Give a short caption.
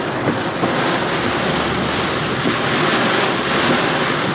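Heavy rain hitting a car's windshield and roof, heard from inside the car.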